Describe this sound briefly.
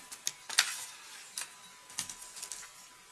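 Long hair being gathered and handled between fingers: faint, irregular crackles and sharp little clicks.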